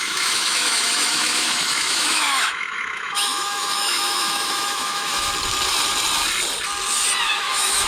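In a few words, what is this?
RC excavator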